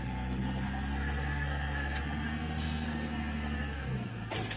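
Heavy diesel engines of a LiuGong wheel loader and a Tata Prima tipper running steadily with the loader under load as it lifts its bucket, a faint whine in the middle and a short hiss about three seconds in. About four and a half seconds in there is a sharp knock as the loader tips its bucket of 40 mm crushed stone into the tipper's body.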